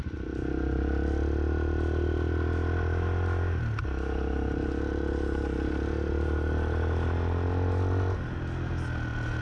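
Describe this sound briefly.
Hawk 250 dual-sport motorcycle's single-cylinder engine idling steadily.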